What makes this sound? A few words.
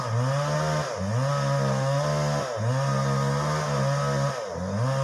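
chainsaw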